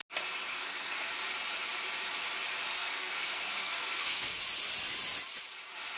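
DeWalt sliding compound miter saw running and cutting treated 2x6 lumber: a steady saw noise with a brief dip about five and a half seconds in.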